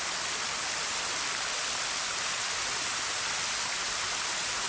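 Creek water pouring over a low rocky cascade: a steady, even rushing.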